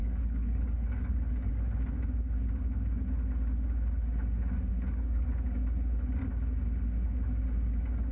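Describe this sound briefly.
Takeuchi TL26 compact track loader's diesel engine running steadily and loud, heard from the operator's seat while the machine works dirt.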